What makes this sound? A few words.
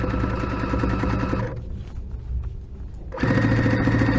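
sewing machine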